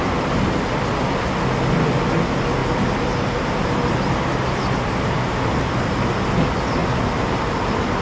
鹿野溪, Beinan Township - On the Riverbank
Birdsong, Traffic Sound, Stream, On the Riverbank
Zoom H2n MS +XY